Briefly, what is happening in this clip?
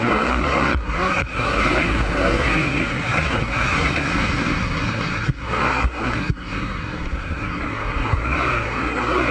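Motocross dirt bike engine at racing throttle, revving up and dropping back again and again as the rider accelerates, shifts and rolls off for corners.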